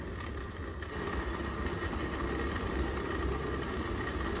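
Countertop jug blender motor running steadily, pureeing garlic, ginger and spices steeped in vinegar; it gets a little louder about a second in.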